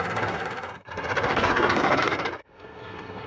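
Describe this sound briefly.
Diesel tractor engine running with a fast, even firing beat, heard up close in two short shots that break off abruptly.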